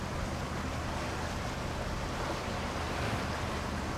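Steady rush of wind and water along a sailboat's hull, with a low steady hum from the boat's engine underneath.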